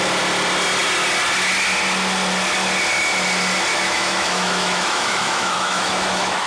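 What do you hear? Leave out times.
Makita DJR187 18 V brushless cordless reciprocating saw cutting through a 2 mm-wall steel rectangular tube with a metal-cutting blade: a steady motor hum with a rasping grind of blade on steel.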